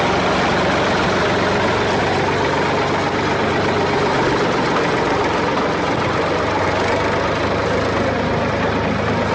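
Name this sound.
engine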